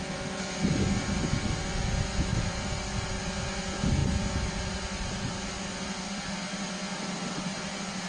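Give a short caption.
Steady background hum of a large sports hall, with a few irregular low rumbles.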